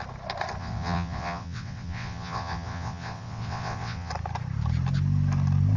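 Plastic wheels of a toy push-cart walker rolling over asphalt, a low rumble with scattered clicks. About four seconds in, a low hum sets in, rising in pitch and growing louder.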